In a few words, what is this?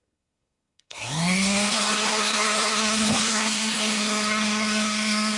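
orbital sander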